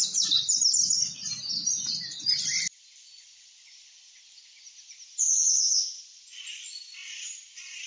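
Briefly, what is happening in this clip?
Several songbirds singing at once over a low steady hum.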